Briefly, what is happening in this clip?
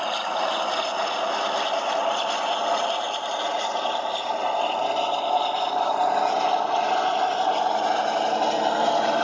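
OO gauge model diesel train running on the layout: a steady drone from the running train.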